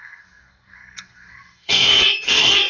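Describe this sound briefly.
Small metal clicks and scrapes of a screwdriver and spanner on a motorcycle disc horn's adjusting screw.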